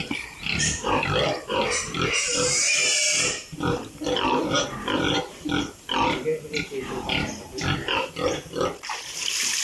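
Pigs grunting and squealing in a rapid, irregular run of short calls, with a louder, harsher squeal from about two to three and a half seconds in.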